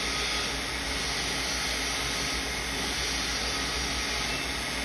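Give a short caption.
Belt-driven sharpening wheel running steadily while a Damascus steel chef knife blade is ground against its edge, giving a constant whirring hiss.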